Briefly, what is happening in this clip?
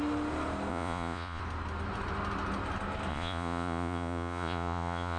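BMW M3 E92 GT4's V8 engine heard from inside the cockpit at racing speed, the revs repeatedly climbing and falling back through the corners and gears.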